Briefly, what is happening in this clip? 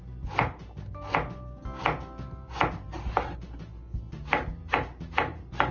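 Kitchen knife slicing through onion, Korean radish and apple and knocking on a wooden cutting board.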